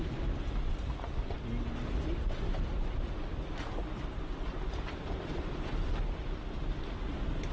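Toyota Land Cruiser driving over a rough, rocky dirt track: a loud steady low rumble of tyres and running gear with scattered knocks and rattles as it rolls over rocks. It cuts off suddenly near the end.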